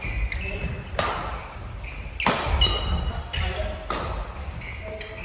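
Badminton doubles rally: the shuttlecock is struck by rackets about three times, roughly every second and a half, with short high squeaks of shoes on the wooden court floor between the hits.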